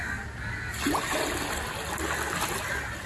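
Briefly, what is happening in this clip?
Water pouring from a tipped plastic bucket into shallow pool water: a steady trickling splash as small koi and gouramis are released.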